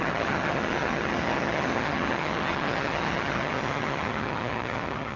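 City street traffic noise: cars driving past close by while a Konstal 105Na tram rolls away along the street tracks, the whole sound easing off near the end.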